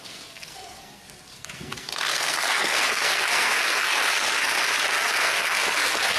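Audience applauding, starting suddenly about one and a half seconds in after a quiet moment with a short knock. The clapping stays loud and steady and eases off slightly near the end.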